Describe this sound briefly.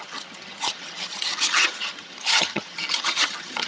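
A knife filleting fish on a wooden cutting board: irregular scrapes, crackles and taps as the blade cuts through the fish and meets the board.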